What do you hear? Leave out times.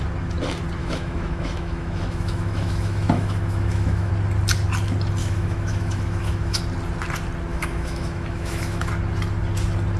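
Close-miked eating by hand: chewing and mouth smacks, with small clicks of fingers picking rice off a plate, over a steady low hum.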